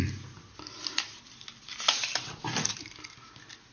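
Scattered light clicks and short rustles of handling as a tape measure is brought against a steel axe head.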